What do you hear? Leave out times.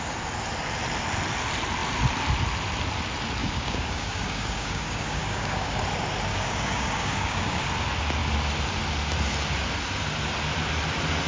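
Vehicles passing one after another on a rain-wet road, tyre hiss swelling and fading as each goes by.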